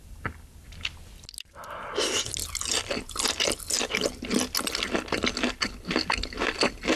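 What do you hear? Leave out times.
Close-miked mouth sounds of a person chewing food, a dense run of small crunchy, wet clicks.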